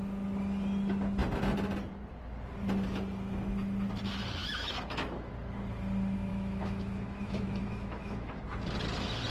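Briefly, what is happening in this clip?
Rollback tow truck running with its bed hydraulics, a steady pitched hum that swells and eases in stretches as the bed is worked.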